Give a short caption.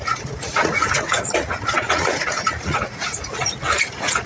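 Boom truck's engine running as it descends a rough dirt road, with the loose wood in its bed and the truck body rattling and knocking over the bumps.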